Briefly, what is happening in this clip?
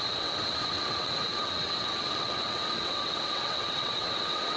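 The Pratt & Whitney J57 turbojets of a KC-135A Stratotanker running on a maintenance ground run after a phase inspection: a loud, steady jet whine with a shrill high tone on top.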